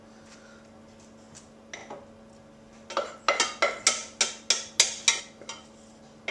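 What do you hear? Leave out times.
Wooden spoon scraping and knocking against a stainless steel saucepan as fried vegetables are tipped out into a baking dish. A few scattered knocks and scrapes come first.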